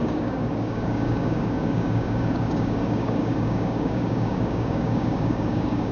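Steady indoor background hum, even in level, with a faint thin high whine over the first two or three seconds.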